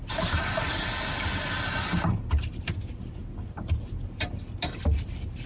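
Bathroom sink tap running for about two seconds, then shut off, followed by a few light knocks of items being set down on the counter.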